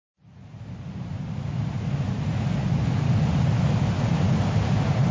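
The sound cuts to dead silence for under a second, then a steady low rumble of background noise fades in over a couple of seconds and holds.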